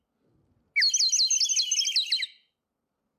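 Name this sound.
bird whistle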